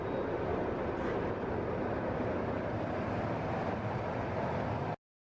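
Kong, a Vekoma suspended looping coaster, with its train running along the steel track: a loud, steady rumble. It cuts off suddenly about four and a half seconds in.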